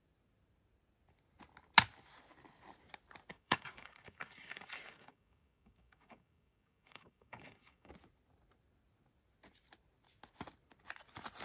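A plastic Blu-ray case and its paper inserts being handled: a sharp plastic click about one and a half seconds in and another nearly two seconds later, then card inserts rustling as they are slid out, with more scattered clicks and rustling near the end.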